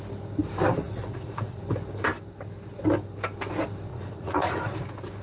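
Dough and white plastic dough tubs being handled at a weighing scale: scattered knocks and soft thuds, with two sharper knocks, one near the middle and one near the end, over a steady low machine hum.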